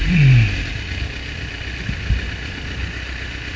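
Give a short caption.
Suzuki GSX-R750 inline-four engine, heard from the rider's helmet.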